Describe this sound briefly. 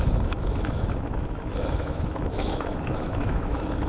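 Wind buffeting the microphone as a mountain bike rolls along a loose slate track, with tyre noise and scattered rattles from the bike.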